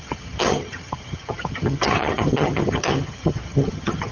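Footsteps walking along railway tracks: three sharp knocks about a second apart among irregular smaller clicks and scuffs.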